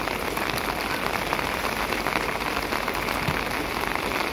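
Steady rain falling: a dense, even hiss of many small drops.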